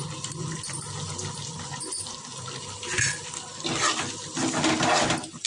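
Masala brinjal curry simmering in a metal pot on the stove, a watery bubbling hiss, with a few louder sputtering spells in the second half.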